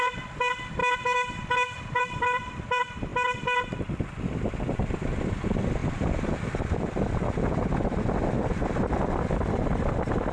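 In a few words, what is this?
vehicle horn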